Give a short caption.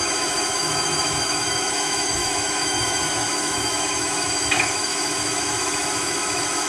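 Electric meat grinder with a sausage-stuffing horn running steadily while sausage is stuffed into natural casing. It gives an even motor whine of several steady tones.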